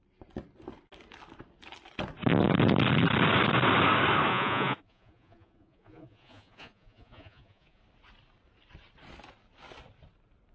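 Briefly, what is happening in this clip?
A cardboard parcel being unpacked by hand: scattered clicks, scrapes and rustles of cardboard, tape and plastic wrapping.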